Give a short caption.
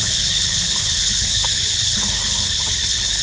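Steady, high-pitched insect drone that holds a constant pitch throughout, over a low rumble.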